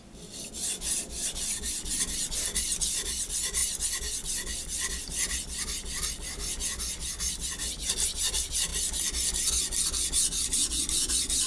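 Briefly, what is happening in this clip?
Gihei HAP40 steel chef knife being stroked back and forth across a 120-grit Shapton Glass sharpening stone.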